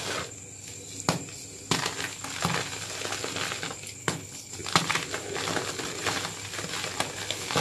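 Hands squeezing and crumbling plain gym chalk powder and chunks: an irregular powdery crunching and rustling, broken by several sharp cracks, the loudest about halfway through.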